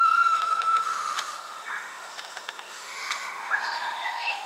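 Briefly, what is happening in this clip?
Birds chirping and whistling, with a few longer held whistled notes, over a faint steady background hum.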